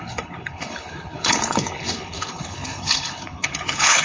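Sharp clicks and light taps of small metal parts being handled, a louder click about one and a half seconds in, then a louder clatter near the end.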